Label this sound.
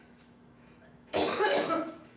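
cough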